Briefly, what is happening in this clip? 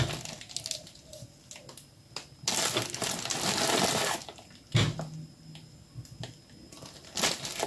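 Plastic parcel wrapping and brown packing tape crinkling and tearing as the parcel is cut open with scissors and pulled apart, with sharp snaps among the rustle.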